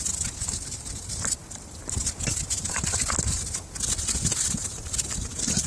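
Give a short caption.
A stiff bristle brush scrubbing the wet, oily engine casing of a scooter, with irregular scratchy strokes and scattered small knocks.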